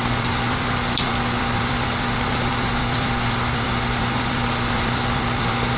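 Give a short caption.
Steady low hum and hiss of room tone.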